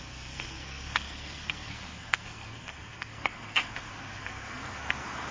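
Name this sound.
footsteps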